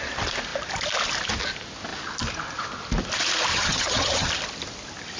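Hooked barramundi thrashing at the side of an aluminium boat as it is grabbed by hand: a burst of splashing water with a few hard thumps about three seconds in.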